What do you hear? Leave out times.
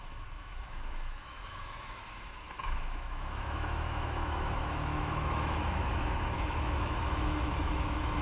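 Motorcycle running on the road.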